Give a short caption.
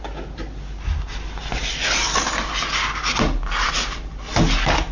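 Paper and card of an album box set's contents being handled by hand.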